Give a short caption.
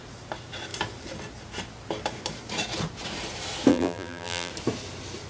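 Handling noises of a Dremel rotary tool and a plywood drill stand being moved and set on a workbench: scattered rubbing and scraping with clicks and knocks.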